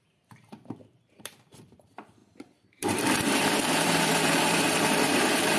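A few light knocks and clicks as the lid is fitted on a steel mixer-grinder jar. Then, about two and a half seconds in, an Indian mixie starts abruptly and runs loud and steady, grinding drumstick-leaf chutney with a little water.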